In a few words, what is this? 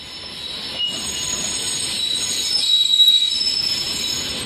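train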